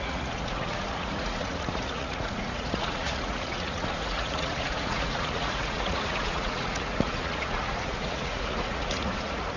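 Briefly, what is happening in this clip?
Steady rush of shallow water flowing along a narrow concrete drainage channel, with two or three faint ticks.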